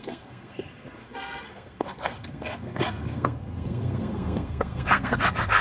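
A short horn toot about a second in and a motor vehicle engine rising in the background, then near the end a quick run of sharp scraping strokes as a hand tool is dragged over a small tuna on a wooden chopping block.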